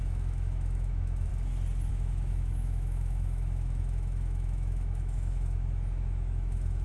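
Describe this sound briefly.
Steady low rumble of a double-decker bus in motion, engine and road noise heard from inside on the upper deck.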